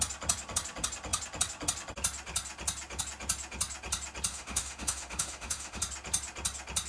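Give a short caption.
Single-cylinder vertical A-frame model true diesel engine, burning a kerosene and lamp-oil mix, running steadily with a sharp, fast, even firing beat.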